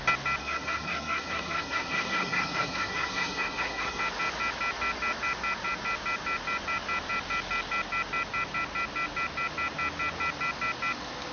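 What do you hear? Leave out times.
Telephone off-hook warning tone: several high tones beeping rapidly on and off at an even rate.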